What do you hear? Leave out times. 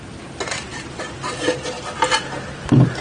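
Aluminium amplifier case being worked apart by hand, its two halves corroded together.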